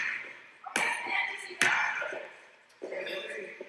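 Basketball bouncing on an indoor court floor: three sharp thuds about a second apart, each ringing out in the echo of a large gym, with faint voices in the background.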